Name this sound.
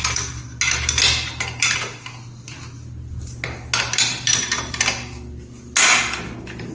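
wrench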